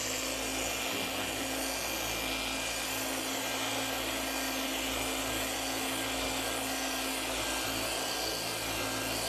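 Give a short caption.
RUPES dual-action polisher switched on and running steadily, its foam pad working over glossy paint with only the polish residue left on it: a quick finishing pass with no product added. A steady motor hum with a faint whine over the rush of the pad on the paint.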